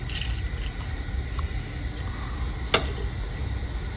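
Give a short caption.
Scattered sharp metallic clicks and ticks of a wrench and screwdriver working a rocker arm's valve-lash adjusting screw and lock nut, about eight of them.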